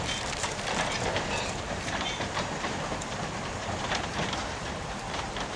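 Narrow-gauge steam train rolling past, its wagon wheels clicking and clacking irregularly on the rails as the wagons cross a small bridge.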